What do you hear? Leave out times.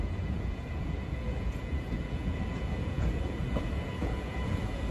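TransPennine Express Class 397 electric multiple unit arriving slowly over station pointwork.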